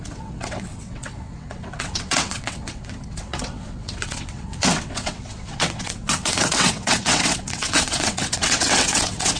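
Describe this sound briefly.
Scattered clicks and crackling as the wooden lid of a kelulut (stingless bee) hive's honey box is prised open and the plastic sheet over the honey pots is peeled back.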